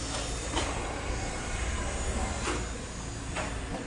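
Steady low rumble of stall and market background noise, with four short clatters like utensils or bowls knocked against metal, the first two close together early and the other two later.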